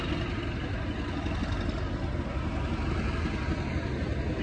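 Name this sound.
diesel locomotive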